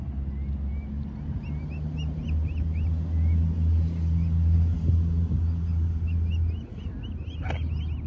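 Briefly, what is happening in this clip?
Mute swan cygnets peeping: repeated bursts of short, high-pitched calls throughout.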